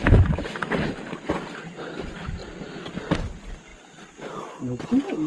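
Footsteps on stream-bed stones and the rustle of cut banana leaves being handled, with scattered sharp clicks and knocks. A voice speaks briefly near the end.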